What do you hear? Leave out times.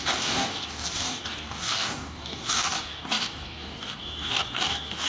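A stick stirring a thick cement-and-plaster screeding mix in a plastic bucket, with irregular knocks and scrapes against the bucket, over a steady low hum.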